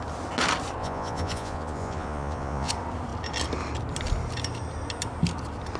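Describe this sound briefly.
Small metal carburetor parts and hand tools clicking and clinking as a Rochester Quadrajet four-barrel carburetor is disassembled: a dozen or so scattered light clicks and taps.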